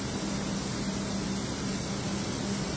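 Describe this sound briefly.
Jute mill machinery running: a loud, steady wash of machine noise from the sliver-processing frames, with a constant low hum underneath.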